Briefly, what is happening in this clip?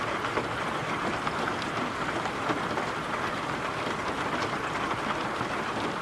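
Recorded rain ambience: steady rain falling, a quiet even hiss with faint scattered drop ticks.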